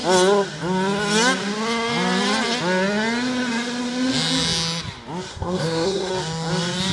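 The 30.5 cc full-mod Baja-type two-stroke engine of a Losi 5ive-T 1/5-scale RC truck being driven hard. It revs up and back down repeatedly, about once a second, as the throttle is worked.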